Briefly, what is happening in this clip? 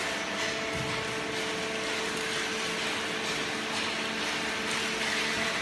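Automatic horizontal hydraulic waste paper baler and its feed conveyor running: a steady machine hum with several held tones under a constant rushing noise.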